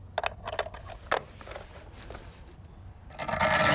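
Light clicks and clinks as .22 cartridges are handled at the bench, then a loud scrape lasting about half a second near the end as the Marlin Model 60 semi-automatic .22 rifle is handled.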